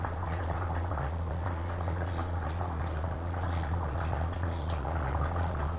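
Thick masala gravy with brinjal and drumstick pieces bubbling at a boil in a kadai, a steady crackle of popping bubbles over a low, even hum.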